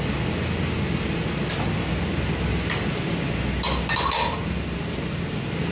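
A few sharp metallic clinks and clatters of hand tools against metal cable-joint parts, bunched together just past the middle, over a steady low hum.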